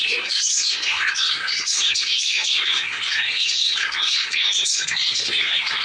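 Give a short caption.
A cageful of budgerigars chattering and chirping all at once, a dense, unbroken stream of many overlapping high chirps.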